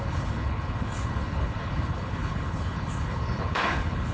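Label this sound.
knock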